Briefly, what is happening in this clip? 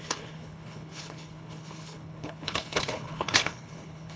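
Paper envelope being handled and its contents pulled out.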